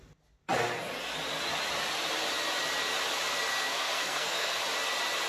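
Portable table saw running steadily with its blade spinning free, a constant motor whine and rush of air, starting abruptly just under a second in.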